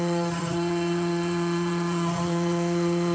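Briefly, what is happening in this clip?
CNC router spindle running steadily with a small end mill cutting white plastic sheet.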